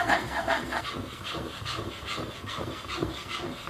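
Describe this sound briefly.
Hand plane blade being honed, rubbed back and forth across sharpening plates in quick, rhythmic scraping strokes, in three bouts with short pauses between them.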